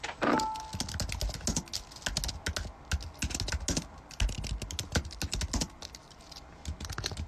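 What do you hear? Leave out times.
Typing on a keyboard.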